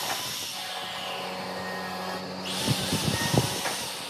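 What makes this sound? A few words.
electric drill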